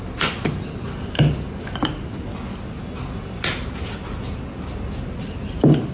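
Five sharp, irregularly spaced wooden clacks from rolling out an oat-flour roti: the wooden rolling pin knocking against the rolling board, the loudest near the end.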